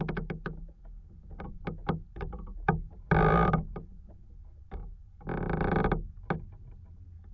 Sudeikių sen., Lithuania, singing tree
contact microphones placed on a branch of "singing" tree in the wind